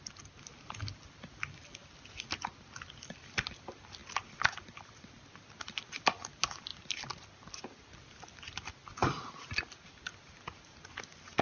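Homemade slime being kneaded and squeezed by hand, making faint, irregular squishing and small clicking pops as the sticky slime pulls and presses.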